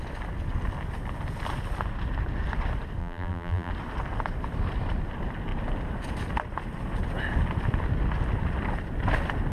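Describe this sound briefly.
Mountain bike riding fast down a dirt forest trail: wind buffeting the microphone over the rumble of knobby tyres on the ground, with the bike rattling and clicking over bumps and roots.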